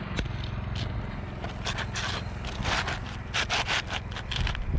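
Asphalt roofing shingle being slid by hand into place under the shingles above, its gritty surface scraping against them in several short scrapes in the second half; a single sharp click comes about half a second in, over a steady low rumble.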